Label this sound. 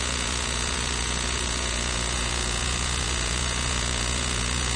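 electrical hum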